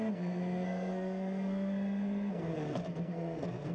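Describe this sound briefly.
A Peugeot 208 T16 R5 rally car's 1.6-litre turbocharged four-cylinder, heard from inside the cabin, revs hard under full throttle. Its pitch climbs and falls back many times through gear changes and lifts for corners. Short sharp cracks are scattered through it.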